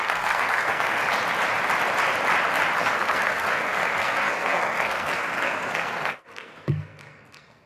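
Audience applauding, a dense patter of many hands clapping that stops abruptly about six and a half seconds in.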